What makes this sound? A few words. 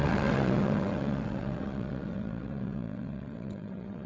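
vehicle engine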